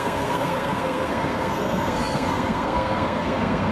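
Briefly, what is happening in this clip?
A freight train of gondola cars rolling past, the wheels on the rails making a loud, even rumble with a steady squealing tone.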